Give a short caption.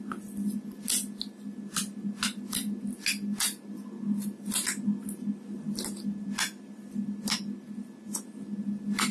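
Clear slime being kneaded by hand with rose-gold foil.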